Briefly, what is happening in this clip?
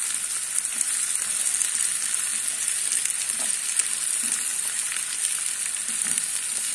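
Cut green beans and onions sizzling in hot oil in a frying pan, a steady frying hiss.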